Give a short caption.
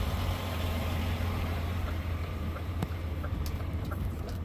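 DAF XF 480 truck's PACCAR MX-13 straight-six diesel idling steadily.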